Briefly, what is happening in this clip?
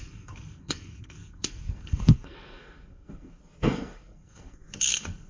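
Hand pump on a gear oil bottle clicking as it is squeezed.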